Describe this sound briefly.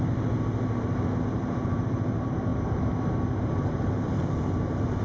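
A tug's diesel engines running steadily under way, a loud drone with a steady hum, over the rush of water churned up along the hull.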